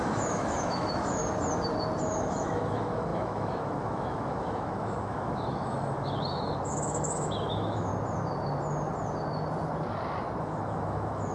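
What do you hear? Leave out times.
Small songbirds chirping, many short, high, falling notes repeated over and over, over a steady low rushing background noise.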